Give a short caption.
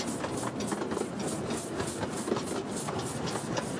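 A 15-inch gauge miniature steam train running, heard from the carriage right behind the locomotive.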